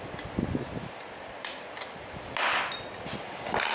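Steel-on-steel clanks as a Pitman arm puller frees a hub, which the owner thinks had rusted to the shaft, from an old belt-drive compressor. A soft knock comes about half a second in, a sharp ringing clank about two and a half seconds in (the loudest), and a clattering, ringing clank near the end as the hub comes off.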